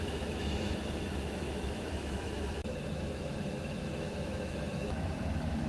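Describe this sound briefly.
Steady in-flight cabin noise of a Boeing 737-800.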